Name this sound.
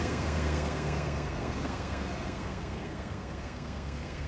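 vehicle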